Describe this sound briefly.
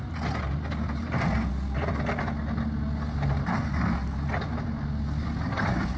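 A Caterpillar hydraulic excavator's diesel engine runs steadily, rising and falling as the bucket teeth scarify an old double bituminous surface treatment (DBST) road surface. Broken bitumen slabs give repeated scraping and sharp cracks and knocks.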